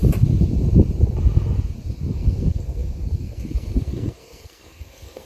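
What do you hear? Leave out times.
Footsteps on a wooden boardwalk.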